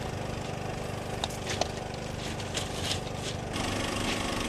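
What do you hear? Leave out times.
An engine idling steadily.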